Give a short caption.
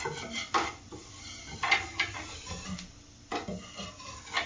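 Fingertips tapping on the turned wooden spindles of a bow-back Windsor chair. The taps are quiet and come in quick, irregular clusters with short pauses between them.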